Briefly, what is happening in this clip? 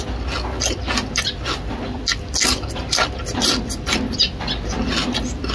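A person eating fish and raw vegetables close to the microphone.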